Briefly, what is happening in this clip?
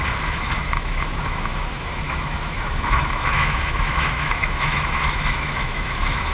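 Wind rumbling on the microphone outdoors, rising and falling, with faint distant voices now and then.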